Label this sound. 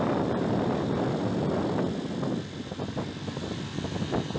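motorcycle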